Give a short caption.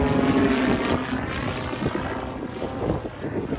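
Piston engines and propellers of aerobatic biplanes droning overhead. The pitch slowly drops.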